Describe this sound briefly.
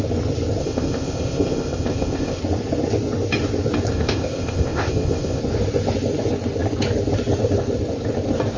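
Oiled roti (Mauritian farata) frying in a hot non-stick pan: a steady low sizzle, with a few light clicks as a spatula presses down on the bread.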